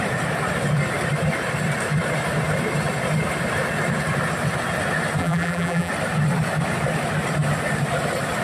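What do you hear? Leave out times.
Diesel-powered mobile corn sheller running steadily, its engine and threshing drum stripping kernels from the cobs fed into the hopper.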